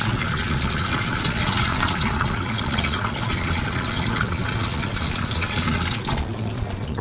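Water running steadily from a tap, a continuous hiss that cuts off about five and a half seconds in, over a steady low hum.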